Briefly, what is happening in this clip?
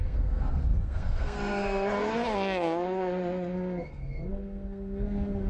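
Peugeot 208 R2 rally car's naturally aspirated four-cylinder engine revving hard over several passes, its pitch climbing and dropping again and again through gear changes and lifts. Loose gravel and tyre noise as the car slides through the corners.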